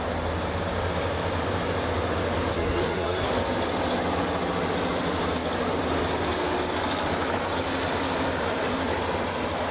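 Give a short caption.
Diesel-hydraulic DH2 'Wadloper' multiple unit running on the move, a steady low engine drone under rolling noise.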